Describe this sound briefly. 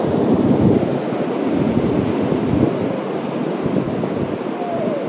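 Wind blowing across the microphone: a steady rushing hiss with uneven low rumbling gusts.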